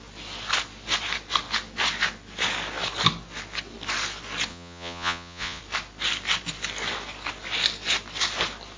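Paper towel crinkling and rustling as it is pressed onto soaked waffle-cut potato slices in a wire fry basket to blot them dry: a faint, irregular run of many small crisp crackles.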